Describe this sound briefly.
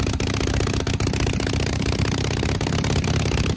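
A few faint clicks as the throttle wire is fitted.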